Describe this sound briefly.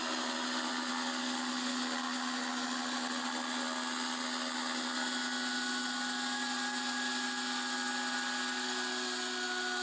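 Radio-controlled scale model helicopter flying: a steady whine from its motor and main rotor.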